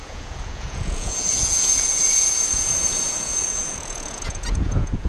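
Wind buffeting the microphone on a surf beach. From about a second in, a spinning reel's drag whines steadily for about three seconds as a hooked fish pulls line.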